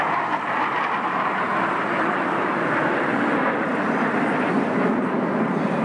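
Blue Angels F/A-18 Hornet jets in formation flight, a loud, steady jet-engine roar that sinks gradually lower in pitch as the formation passes.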